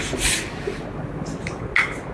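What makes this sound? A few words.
board eraser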